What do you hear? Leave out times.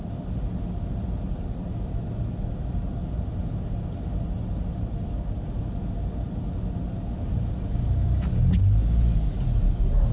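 Steady low road rumble of a Chevrolet Bolt driving on rain-wet city streets.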